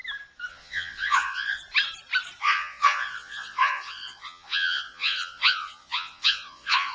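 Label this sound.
puppy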